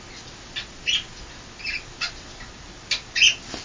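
A few short, high chirps from a small bird, scattered through the seconds, over soft rustling of linen fabric being handled.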